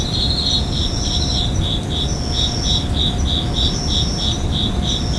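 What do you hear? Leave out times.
Japanese autumn insects singing in chorus.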